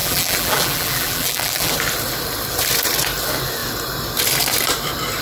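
Washed, soaked rice scraped with a metal spoon out of a steel bowl into a pot of boiling water: four short scraping, rustling bursts about a second apart.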